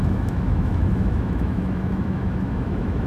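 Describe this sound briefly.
Car cabin noise while driving.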